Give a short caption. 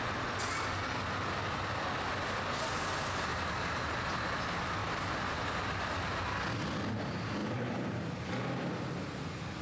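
Scania S650's 16-litre V8 on open straight pipes, rumbling loudly at low speed and echoing under a tunnel roof.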